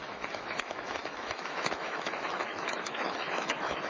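A large audience applauding: dense, steady hand-clapping.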